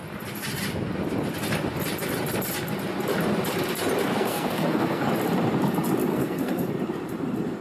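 SM42 diesel-electric shunting locomotive passing close with container wagons, its engine running and the wheels running over the rails. The sound builds to its loudest as the locomotive goes by and fades near the end.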